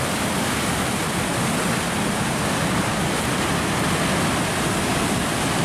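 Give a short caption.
Irrigation-canal water pouring over a low concrete weir: a steady, unbroken rush of falling water.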